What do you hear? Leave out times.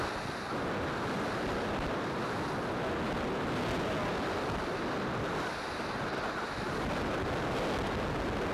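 Motorboat under way on flat water: steady wind buffeting the action camera's microphone over the rush of water along the hull and the boat's engine.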